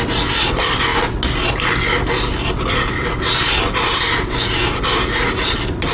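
Metal spoon stirring soup in a stainless steel saucepan, scraping the bottom and sides in quick repeated strokes, about three a second, while beaten egg is drizzled into the hot broth.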